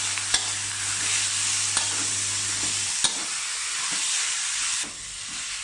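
Sliced raw pork sizzling in hot oil as it is stir-fried with a pounded coriander root, garlic and black pepper paste, the spatula now and then clicking and scraping against the pan. The meat is just starting to cook and firm up. The sizzle drops a little about four and a half seconds in.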